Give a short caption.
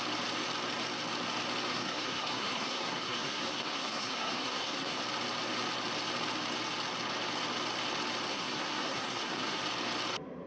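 Atlas metal lathe running steadily with the whir of its gears and drive.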